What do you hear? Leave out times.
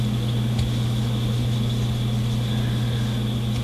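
A steady low machine hum with a faint high steady tone above it, unchanging throughout.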